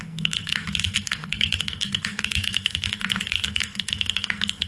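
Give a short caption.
Fast typing on a Singa Kohaku R2 custom mechanical keyboard with an aluminium plate, lubed NovelKeys Whipped Cream linear switches and GMK keycaps: a steady stream of keystroke clacks, broken by a few brief pauses.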